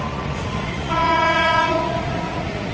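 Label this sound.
train horn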